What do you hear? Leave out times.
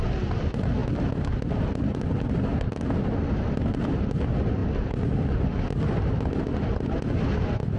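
Aerial fireworks shells bursting in a rapid, near-continuous barrage, their booms and bangs overlapping with no gap.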